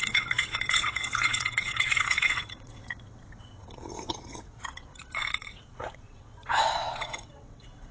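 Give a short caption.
Whisky poured from a bottle into a glass.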